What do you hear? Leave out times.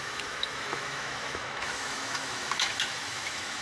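Hands fitting plastic clips and a skid plate under a car: a few sharp clicks and knocks over a steady low hum.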